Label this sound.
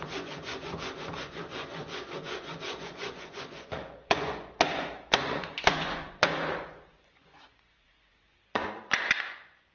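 hand saw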